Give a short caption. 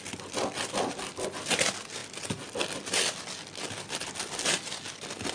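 Crumpled metallic transfer foil crinkling as it is pressed and rubbed over paper in irregular bursts, transferring gold and silver onto the glued areas of the painting.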